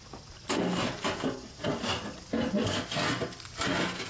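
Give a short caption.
Concrete cinder block scraping and knocking against the rim of a steel drum as it is worked back and forth to force it into the opening. A single knock comes first.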